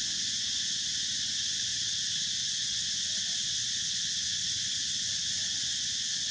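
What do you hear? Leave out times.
Loud, steady chorus of insects: an unbroken high-pitched buzzing hiss that does not change, over a faint low rumble.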